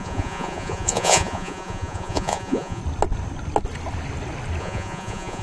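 A knife cleaning a fish over a wooden log: a short scrape about a second in, a few light ticks, then two sharp knocks of the blade about half a second apart past the middle.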